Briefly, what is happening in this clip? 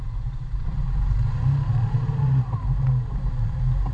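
ATV engine running continuously while riding a rough trail, its pitch rising and falling with the throttle.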